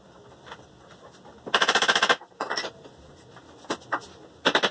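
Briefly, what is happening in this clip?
A hammer knocking the rails of a wooden workbench frame into their joints.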